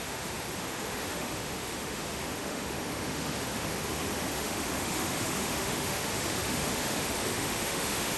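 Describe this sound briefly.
Ocean surf, waves breaking and washing up the shore in a continuous rush that swells and eases.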